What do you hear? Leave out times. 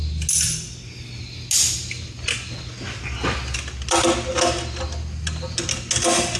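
Scattered sharp metallic clicks and clinks from a torque wrench being handled and fitted onto the fuel injection pump's shaft nut, a few ringing briefly.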